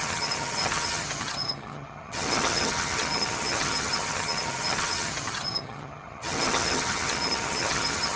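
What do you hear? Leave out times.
HP PageWide Color Flow E77650 printer running a print job, with the squeaky noise that is its fault.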